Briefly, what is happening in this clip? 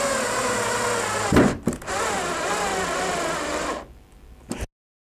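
An 18-volt cordless drill-driver drives long screws into a wooden sled fence in three runs, its motor note sliding down as each screw takes load.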